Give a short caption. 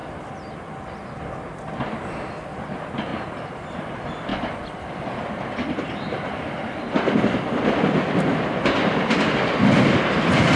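JR West 227 series electric train running past close by, its wheels clattering over rail joints and points.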